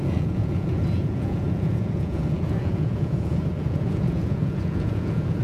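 Steady, loud low rumble heard inside the passenger cabin of a Boeing 777-200ER rolling along the runway just after landing, with spoilers deployed: engine, airflow and runway rolling noise blended together.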